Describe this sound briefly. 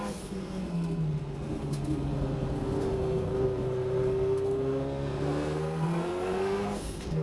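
A Datsun 1600 race car's four-cylinder engine at racing load, heard from inside the cabin. The revs climb and fall several times as the car accelerates down the straights and lifts off for the corners.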